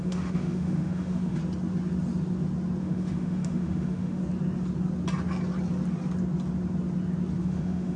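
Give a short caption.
A metal ladle stirring a thick meat curry in a wide pan, with a few short scrapes against the metal, over a loud steady low mechanical hum.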